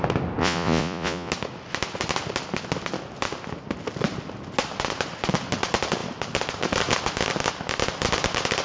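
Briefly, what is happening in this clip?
Many firecrackers and fireworks going off at once in a dense, unbroken crackle of sharp bangs.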